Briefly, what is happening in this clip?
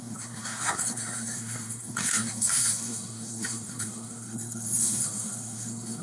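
Paper rustling and light taps from handling a picture book while its page is turned, a few short scrapes spread through, over a steady low hum.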